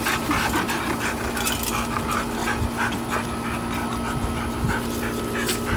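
Dog panting, from the husky with its mouth open, in a run of short breaths, with a louder low bump near the end.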